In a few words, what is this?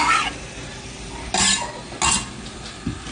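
kitchen utensils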